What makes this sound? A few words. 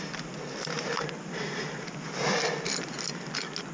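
climber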